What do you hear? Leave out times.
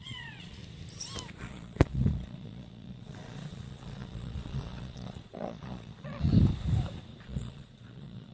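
Cat purring, a steady low rumble.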